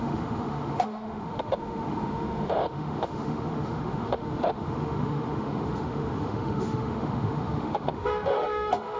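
Fire engine's diesel running as the rig pulls out, with a few sharp clicks. About eight seconds in comes one horn blast lasting about a second.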